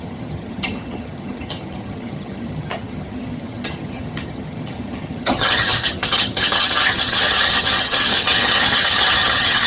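Flux-core wire-feed welder's arc crackling steadily for about five seconds, starting a little past halfway in. Before it there are only a few faint clicks over a low hum.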